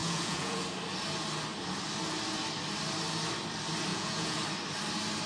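Steady city traffic noise, with cars and engines running and a continuous low engine hum under a wash of road noise. It is picked up through the horns of a sound-mirror listening apparatus.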